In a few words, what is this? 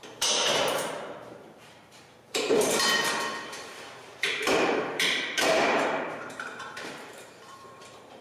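weight stack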